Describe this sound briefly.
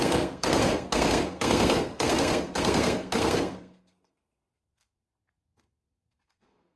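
POF CW39 rifle firing.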